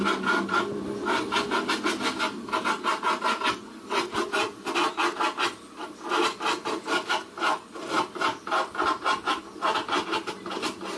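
Hand file scraping along the edge of a high-pressure laminate (HPL) sheet glued to a plywood cabinet top, trimming it flush. Quick back-and-forth strokes, about three a second, come in several runs with short pauses and stop shortly before the end.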